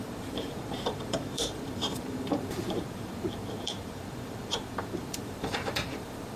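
Scattered light clicks and taps of small plastic parts being handled: short pieces of PTFE tubing pushed into holes in a laser-cut plate assembly. The sharpest tick comes about one and a half seconds in, with a few more near the middle and end.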